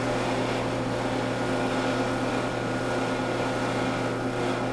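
Steady electrical hum with a faint hiss behind it, unchanging throughout.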